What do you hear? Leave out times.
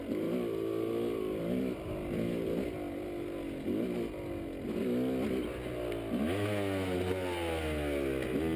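Dirt bike engine under way on a trail, its pitch rising and falling over and over as the throttle is opened and closed and gears change.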